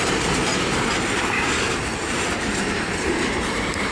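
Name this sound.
freight train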